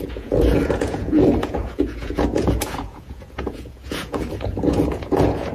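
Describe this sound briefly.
Uneven rustling and scraping as hands work a fabric door storage bag against the plastic door panel, lining it up and pressing it into place.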